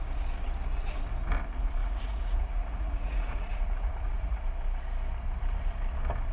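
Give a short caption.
Steady road and wind noise of a car driving downhill at speed, with a strong low rumble.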